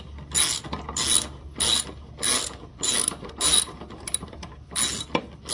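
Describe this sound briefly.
Hand socket ratchet clicking as it turns a bolt on a motorcycle's Tokico brake caliper, undoing it to take the caliper off. It starts with a few scattered knocks and clicks of the tool being fitted.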